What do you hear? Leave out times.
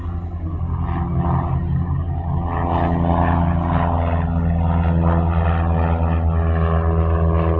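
Cessna 172N's four-cylinder Lycoming piston engine and propeller droning steadily as the plane climbs out after takeoff.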